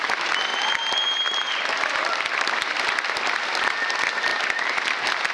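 Theatre audience applauding a curtain call: dense, steady clapping from a large crowd. A high whistle-like tone rises above it for under a second about half a second in.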